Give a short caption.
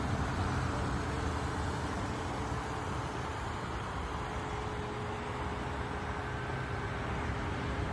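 Steady outdoor road-traffic noise.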